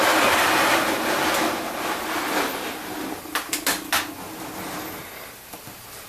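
Plastic reptile tub sliding along a rack shelf with a long scrape, as it is pushed shut, followed about three and a half seconds in by three sharp plastic clicks and knocks as the tubs are handled, and a small knock near the end.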